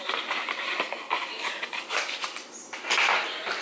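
Rummaging through makeup products: scattered small clicks and light rustling of containers being moved, with a brief louder sound about three seconds in.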